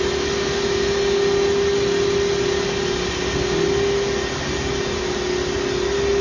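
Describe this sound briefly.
Spindle of a 12-tool automatic tool-change CNC woodworking router running at speed, one steady high-pitched whine over a constant machine hum.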